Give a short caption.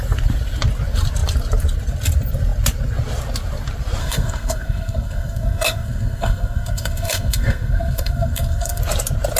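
Irregular light clicks and taps, with a few sharper knocks, over a low steady rumble.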